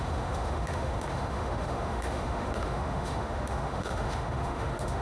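Pickleball paddles and ball knocking back and forth in a soft dinking rally: a string of sharp pops at an uneven pace, about one every half second to second, over a steady low rumble.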